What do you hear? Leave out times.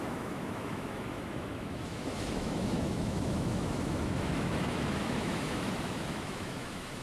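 Ocean surf breaking on a sandy beach on the Bay of Bengal coast: a steady rushing hiss that swells and ebbs in three slow surges as the waves come in and wash back.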